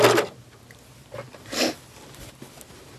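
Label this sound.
sewing machine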